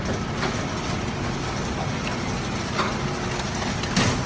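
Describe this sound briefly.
Roller coaster train rolling out of the station and starting up the chain lift hill, with a steady mechanical rumble and clatter.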